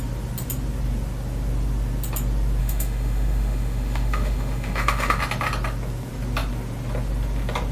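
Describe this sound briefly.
Computer keyboard and mouse clicks: scattered single clicks.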